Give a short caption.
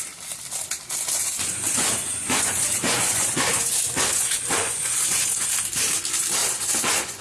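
Red plastic wrapping being torn and pulled off a new motorcycle tyre by hand: a continuous run of crinkling and crackling with short tearing rips.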